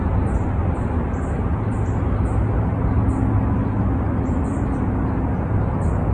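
Outdoor ambience: a steady low rumble, with short high-pitched chirps repeating about twice a second over it.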